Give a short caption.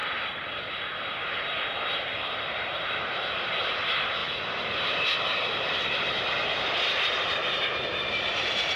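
Delta Airbus A330-300 on final approach passing close by: the rushing noise of its twin turbofan engines.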